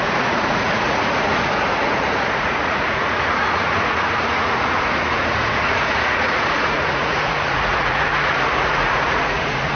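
Bombardier Dash 8 Q400 turboprop at takeoff power on its takeoff roll: a steady, loud rushing drone from its two Pratt & Whitney PW150A engines and six-bladed propellers, with a low steady hum underneath through the middle of the roll.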